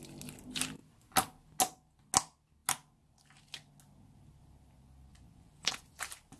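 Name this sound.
slime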